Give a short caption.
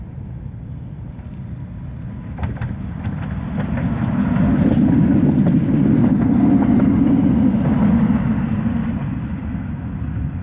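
Trams running on snow-covered track with a low rumble.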